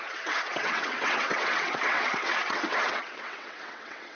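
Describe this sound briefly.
Congregation applauding.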